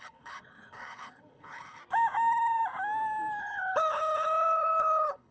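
Chickens give a few short clucks, then a rooster crows about two seconds in. The crow is one loud call of several notes that ends in a long held note and cuts off near the end.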